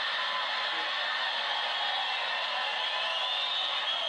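Large live audience laughing and applauding at a punchline, loud and steady.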